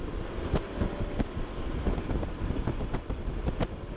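Riding noise from a Honda PCX scooter at about 50 km/h on a rain-wet road: a steady wind rumble on the helmet microphone with tyre noise on the wet surface, dotted with scattered sharp ticks.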